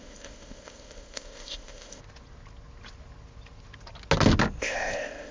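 Small scuffs and ticks of a bait shiner being handled in a landing net on a fibreglass boat deck, with one loud thump about four seconds in, then a brief scuffle. A faint steady hum runs underneath.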